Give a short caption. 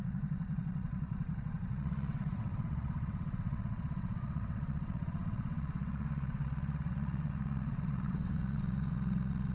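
Ducati Supersport S's L-twin engine running steadily at low road speed, heard from the rider's position, with small swells in level and no sharp events.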